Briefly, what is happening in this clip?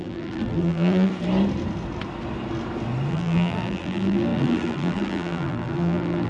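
BMW 330d three-litre straight-six turbodiesel heard from inside the cabin, revving up and falling back again and again under hard driving, over a steady drone.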